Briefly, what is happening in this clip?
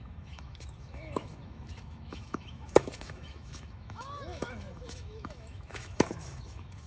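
Tennis balls struck by racquets and bouncing on a hard court during a rally.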